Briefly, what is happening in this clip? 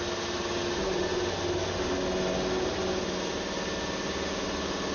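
Deckel FP50CC CNC milling machine face milling with a 63 mm Mitsubishi face mill turning at 1100 rpm and feeding at 2200 mm/min.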